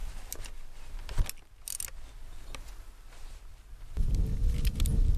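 Scattered sharp metallic clicks of a small ratchet and socket loosening 10 mm bolts on an engine's coolant outlet. A low rumble with a steady hum comes in about three and a half seconds in.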